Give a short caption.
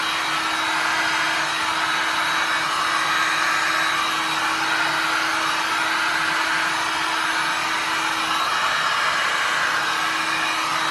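Heat gun running steadily, blowing hot air across wet resin: an even rush of air over a steady motor hum.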